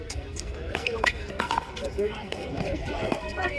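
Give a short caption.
Pickleball paddles striking the hard plastic ball during a rally.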